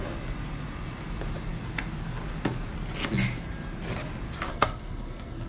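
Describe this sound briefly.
Scattered light clicks and knocks of hands handling a camera box and its contents, over a steady low hum.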